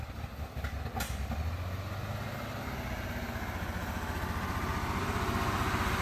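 1962 Chevrolet flatbed truck's six-cylinder engine running as the truck drives slowly across grass: a low, pulsing rumble that grows louder as the truck comes near.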